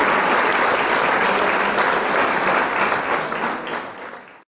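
Crowd applause, dense clapping that fades out and stops about four seconds in, leaving dead silence.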